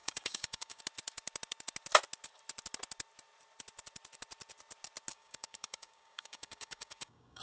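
Wooden pencil being twisted in a Kutsuwa T'GAAL angle-adjustable handheld sharpener, set to level two: a fast, even run of crisp clicks as the blade shaves the wood. The clicks stop about six and a half seconds in, followed by two short scrapes.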